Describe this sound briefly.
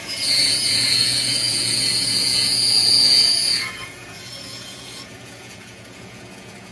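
Bandsaw cutting a circle out of a wood board on a pivot-nail circle jig.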